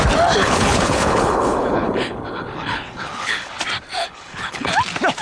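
A sudden loud bang right at the start that rings away over about two seconds, followed by faint scattered rustles and short sounds.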